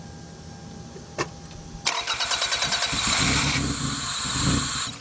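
A click, then a car's starter cranking the engine: a fast, even churning that starts suddenly about two seconds in and runs for about three seconds before stopping.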